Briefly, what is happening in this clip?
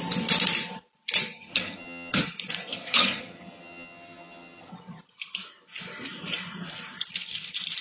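Steel side cutters snipping through nylon plastic.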